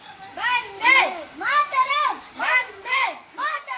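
Children's voices shouting a rhythmic chant, high-pitched calls about two a second.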